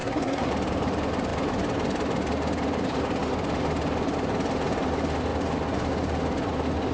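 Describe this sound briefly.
Baldwin DS44-1000 diesel switcher's engine running steadily under load as it pulls a freight train, heard close from the cab beside the long hood, together with the rumble of its wheels on the rails.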